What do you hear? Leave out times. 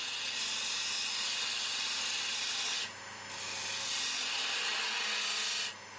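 A turning gouge cutting into a wooden blank spinning on a wood lathe, shaving it thinner: a steady cutting noise over the low hum of the lathe, broken by short gaps as the tool lifts off the wood.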